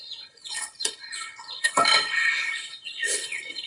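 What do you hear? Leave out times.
A knife cutting through a large scaled fish on a wooden block, giving sharp cracks and scrapes.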